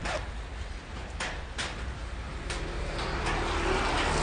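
Thin plastic raincoat rustling and crinkling as it is pulled off, close to a clip-on microphone: a run of sharp crackles that thickens into a denser rustle in the second half.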